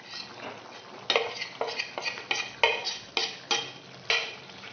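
Metal spatula clinking and scraping against a steel kadai and a plastic bowl as hard-boiled duck eggs are slid into thick simmering curry gravy: about eight sharp clinks, some with a short metallic ring.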